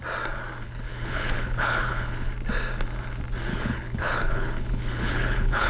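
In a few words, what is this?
breathing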